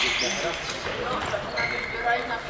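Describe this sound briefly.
Table tennis balls clicking off bats and tables, irregular hits from several tables at once, with voices talking in the hall.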